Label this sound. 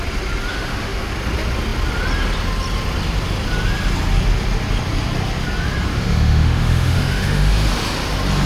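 traffic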